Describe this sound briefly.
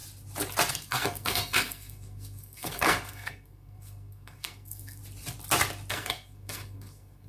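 A deck of tarot cards being shuffled and handled: irregular flurries of crisp card clicks and slaps with short pauses between.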